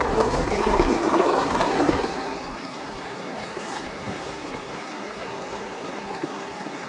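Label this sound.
creek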